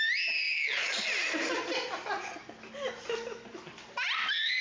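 A toddler's high-pitched playful squeal, rising in pitch just after the start, followed by giggling; a second long squeal starts suddenly about four seconds in.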